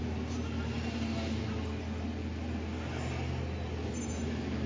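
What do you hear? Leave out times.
Steady low hum of motor vehicle engines, with scattered light crinkles and taps of plastic cling film being wrapped around a small cardboard box.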